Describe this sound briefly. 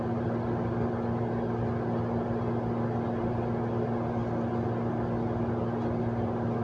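Steady machine hum with several fixed low tones over a constant hiss, like a fan or appliance motor running.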